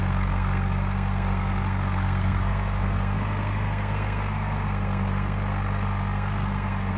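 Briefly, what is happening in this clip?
Diesel engines of a farm tractor and a JCB 3DX backhoe loader idling steadily with a deep, even hum.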